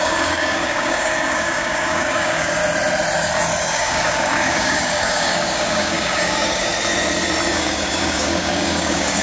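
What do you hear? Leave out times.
Large-blade Skilsaw circular saw (a 'bigfoot' beam saw) ripping a wood beam lengthwise, its motor whining steadily under load as the blade cuts through the timber.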